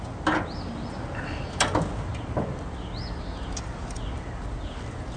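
The hood of a Triumph TR7 being unlatched and lifted: a few clicks and knocks from the catch and the hood, the loudest about one and a half seconds in.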